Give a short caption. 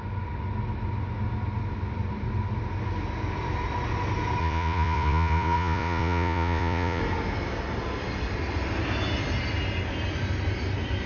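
Diesel-hauled double-stack container freight train approaching and passing: the locomotives' rumble and a high whine grow louder.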